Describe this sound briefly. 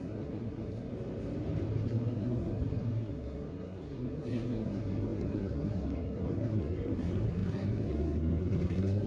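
Interior drive noise of an Autosan SanCity 9LE city bus: its Cummins ISBe diesel engine and Allison automatic drivetrain drone steadily with road rumble, growing louder and easing off several times as the bus pulls away and slows.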